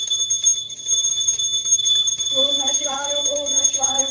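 Small brass puja hand bell (ghanta) rung continuously for an aarti, a steady high ringing. About halfway through, a voice joins in, chanting in long held notes.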